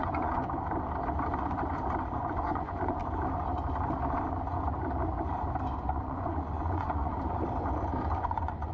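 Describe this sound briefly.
A 410 sprint car's V8 engine running, at a steady level throughout.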